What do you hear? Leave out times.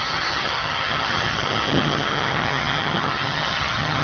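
Airbus Super Puma helicopter's twin turboshaft engines spooling up on the ground with the rotors turning: a steady turbine whine that rises smoothly in pitch, over the whoosh of the rotor. Irregular low thumps come and go through the first two-thirds.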